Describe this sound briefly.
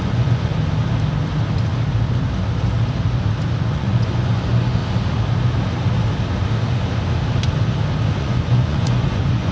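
Steady low rumble of road and engine noise heard inside a car cabin while cruising at motorway speed.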